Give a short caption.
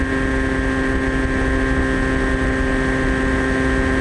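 Electric motor and propeller of a TBS Caipirinha FPV flying wing, recorded onboard, running at a steady cruising throttle. It is a steady whine whose pitch barely changes, over a low rumble of wind buffeting the camera.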